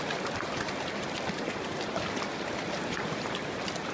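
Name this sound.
stream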